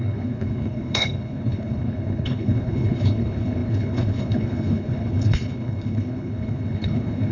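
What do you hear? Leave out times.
Eating close to the microphone.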